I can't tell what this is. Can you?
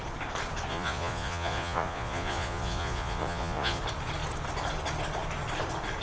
Soundscapes > Urban
Rain Outside of Window and Gutter
Rain recorded just outside of window, with both heavy and drizzling rain. Also starts with rain pouring from gutter.